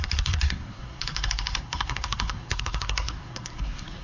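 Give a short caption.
Custom mechanical keyboard with Cherry MX Black linear switches on a full aluminium plate, GMK keycaps and no foam, being typed on. A few short bursts of keystrokes with pauses between them.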